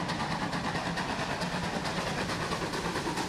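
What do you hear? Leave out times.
Steam locomotive hauling a train of hopper wagons as it approaches, its exhaust beating in a fast, even rhythm.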